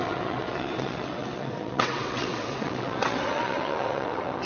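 Badminton rackets striking the shuttlecock in a doubles rally: two sharp hits about a second and a quarter apart, the first the loudest, with a few fainter clicks near the end.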